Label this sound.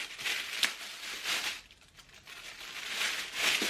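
plastic bag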